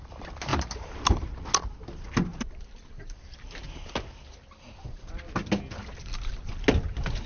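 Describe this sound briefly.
Wind and water rumbling on the microphone of an open fishing boat, with scattered sharp knocks and clatter on the fibreglass deck.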